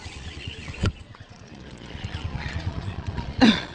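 A Major Craft Ceana 2500 HG spinning reel being cranked fast against a hooked fish, a rapid low rattle that runs on evenly. There is a sharp knock about a second in and a short cough-like grunt near the end.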